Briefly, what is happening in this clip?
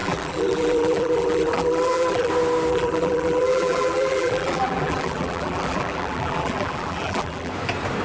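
Jeddo Coal 85 steam locomotive's chime whistle blown from the head of the train in four blasts.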